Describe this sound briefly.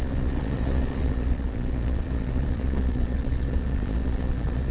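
Twin electric motors and propellers of a MyTwinDream FPV plane running at a steady cruise: an even drone with a thin high whine over it, heard from on board with heavy wind rush on the microphone.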